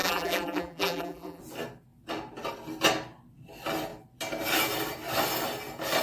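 Threaded retaining ring of a Cabela's Carnivore meat grinder being spun on by hand over the grinding plate and blade, its metal threads rasping against the grinder head in a series of short scraping strokes about every half second, stopping shortly before the end.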